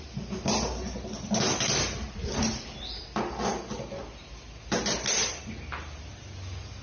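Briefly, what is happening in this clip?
Large steel scissors handled and snipped near folded denim trousers: irregular sharp metallic clicks and scrapes, about ten in all.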